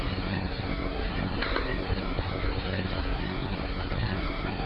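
Shallow sea water sloshing and lapping steadily around a wader, with a brief rattle about one and a half seconds in.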